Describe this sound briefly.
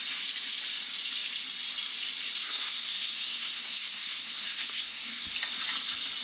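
Kitchen sink faucet running in a steady stream, the water splashing into the basin.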